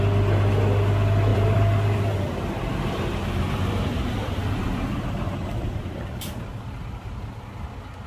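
Heavy diesel engine of an earthmoving machine running hard with a steady low note, then easing off about two and a half seconds in and settling to a quieter idle. A brief sharp hiss comes about six and a half seconds in.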